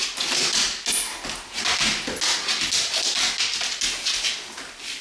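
Large dog excitedly greeting a person at close range: a run of short, irregular scuffling and rubbing sounds as it jumps and is petted on a wooden floor, mixed with the dog's own noises.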